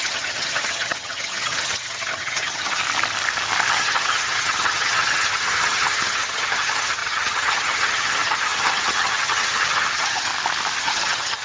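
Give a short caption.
Small river fish deep-frying in hot oil, a steady sizzle.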